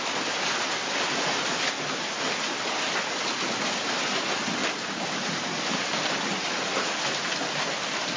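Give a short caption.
Heavy rain and nickel- to quarter-sized hail pelting the pavement: a loud, dense, steady hiss crowded with sharp ticks of hailstones striking.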